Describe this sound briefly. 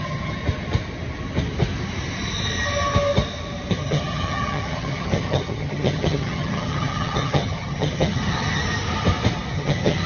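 An LNER express train's coaches running past alongside the platform: a steady rumble of wheels on rail with frequent sharp clicks and short, recurring high-pitched squeals.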